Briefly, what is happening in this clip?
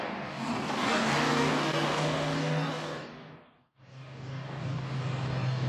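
Monster truck engines running loud under racing throttle.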